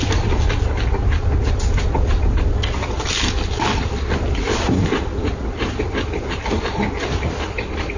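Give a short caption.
Close-up eating sounds of a man biting and chewing raw lettuce leaves: crisp crunches and wet munching at irregular intervals over a steady low hum.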